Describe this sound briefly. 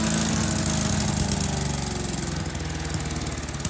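Tecumseh small engine of a Troy-Bilt wood chipper running steadily, staying lit after its carburetor was cleaned.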